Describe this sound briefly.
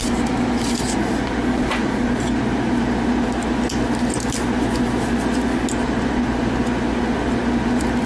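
Hard plastic parts of a transforming robot-hornet figure clicking and rattling as they are handled and moved by hand, in scattered sharp clicks with a few louder snaps, over a steady low hum.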